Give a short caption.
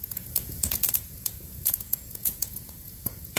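Wood fire crackling, with irregular sharp pops over a low steady rumble of burning.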